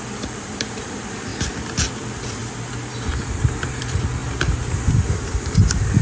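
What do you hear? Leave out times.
Hands handling and working open a toy's cardboard-and-plastic blister pack: scattered small clicks and crinkles.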